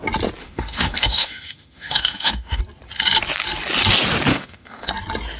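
Footsteps and rustling handling noise as someone walks through the crop rows, with a longer, louder rustle around the middle.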